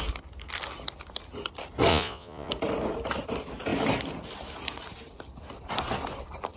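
A plastic piping bag of adhesive crinkling faintly in the hand as it is squeezed to lay a bead of glue along a plaster moulding, in irregular bursts with a few sharp clicks.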